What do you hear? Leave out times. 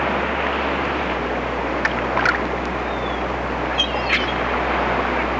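Steady loud rushing noise, like surf or running water.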